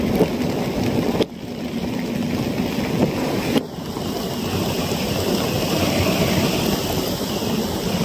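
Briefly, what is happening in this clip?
Steady rush of heavy rain and floodwater churned up by a vehicle driving through a waterlogged road.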